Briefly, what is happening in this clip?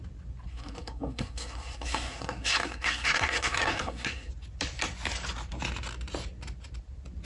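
Pages of a hardcover picture book turned by hand.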